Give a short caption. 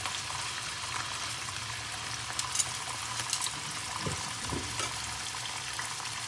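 Soy-marinated pork slices sizzling steadily in hot cooking oil in a nonstick frying pan, with a few sharp ticks over the sizzle.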